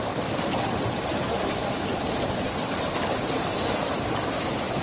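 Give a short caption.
Fast, shallow mountain river rushing over rocks and stones: a steady rush of water.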